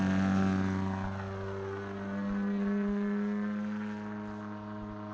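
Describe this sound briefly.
DA 120 twin-cylinder two-stroke gas engine with tuned pipes on a 140-inch RC Bushmaster plane.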